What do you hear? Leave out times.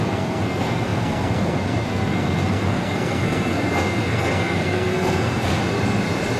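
A JR East E653 series electric train accelerating away from the platform. Its traction motors whine.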